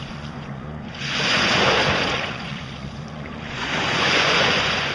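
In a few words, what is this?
waves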